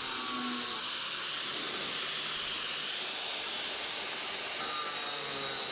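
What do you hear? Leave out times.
Angle grinder with a large cutting disc cutting through a worn steel plow bolt.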